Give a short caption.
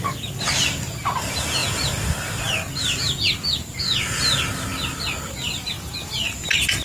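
Free-range chickens foraging, with clucking and short, high, falling peeps repeating throughout.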